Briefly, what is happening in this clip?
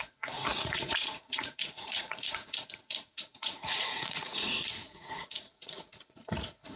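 Handling noise from a phone being carried while walking.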